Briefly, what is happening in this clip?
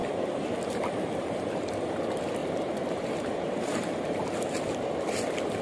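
Steady rushing of a wide, fast-flowing river.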